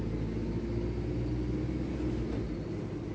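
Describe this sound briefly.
Mercedes-Benz OM-924 LA four-cylinder diesel of a city bus running under way, heard from inside the bus, with its free-flowing 'escape libre' exhaust; the engine sound swells and eases.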